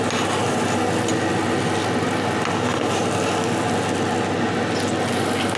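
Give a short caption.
Risotto simmering and sizzling in a stainless steel pot as it is stirred with a spatula.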